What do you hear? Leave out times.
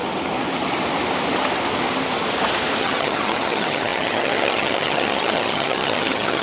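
Muddy floodwater rushing steadily over a tar road and breaking up the asphalt: a continuous, even rush of water.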